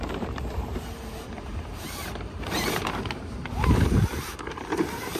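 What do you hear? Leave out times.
Stiff new mainsail sailcloth rustling and crinkling in bursts as the sail is handled and a batten is worked into its pocket.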